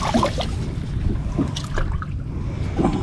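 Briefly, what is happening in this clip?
Splashing and scattered knocks as a hooked catfish is lifted from the water and swung onto a boat deck, over low wind rumble on the microphone.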